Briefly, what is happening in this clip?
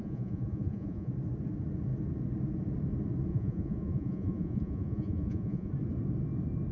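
Airbus A330-200's Rolls-Royce Trent 700 turbofan engines spooled up to takeoff thrust during the takeoff roll, heard inside the cabin over the wing.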